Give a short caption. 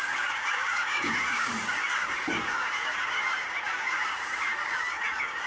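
Dense, continuous chorus of honking from a huge flock of Canada geese coming in to land, hundreds of overlapping calls.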